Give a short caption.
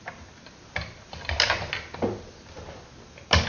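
Plastic joints and parts of a Hasbro Rescue Bots Heatwave transforming toy clicking and rattling as they are turned and snapped into place. An uneven series of sharp clicks.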